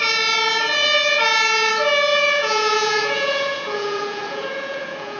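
Emergency vehicle two-tone siren alternating between a high and a low note, about one full cycle a second. It is loud at first, then fades and drops slightly in pitch about four seconds in as it moves away.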